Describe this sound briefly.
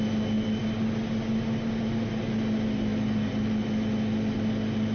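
Forage harvester chopping corn for silage, heard from inside the cab: a steady loud drone of engine and chopper with several whining tones.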